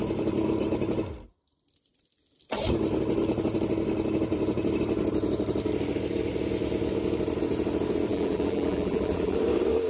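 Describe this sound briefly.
Mercury 950SS inline-six two-stroke outboard running steadily, broken by three short drops.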